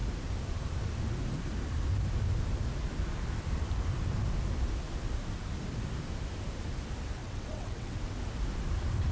Ellend, Hangfarm, Magyarország - Meadow silence with bells of the surrounding villages
Pre-autumn silience evening with 7 o'clock bells of the village Ellend (400m) and then of the village Berkesd (3000m). We have dinner every day at 7pm, so this bell is also a sign of it.
(Bells are ringing also the next day 8am when someone from the village dies.)
This place is going to be a location for artificial soundscapes under the project name Hangfarm (soundfarm).